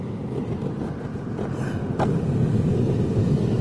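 An old pleated cabin air filter being squeezed and pulled out of its plastic housing, the filter scraping and crackling against the plastic, with a sharp snap about two seconds in. A steady low rumble runs underneath.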